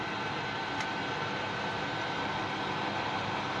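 Metal lathe running at slow spindle speed with the drill backed out and not cutting: a steady mechanical hum with a thin high whine.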